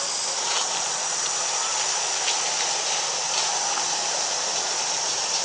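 Steady high-pitched drone of insects, with a few sharp clicks near the end.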